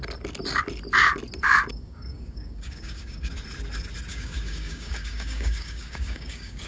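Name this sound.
paintbrush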